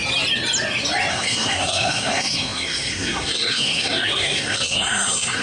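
Many caged songbirds calling at once: a dense, overlapping chorus of short chirps, whistles and squawks.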